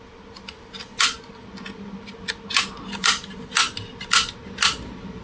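Sharp plastic clicks, six in all, roughly half a second apart from about a second in, as a model railway passenger coach is handled.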